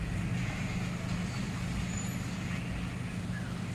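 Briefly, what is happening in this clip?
Steady low mechanical hum with a deeper rumble underneath that swells and eases.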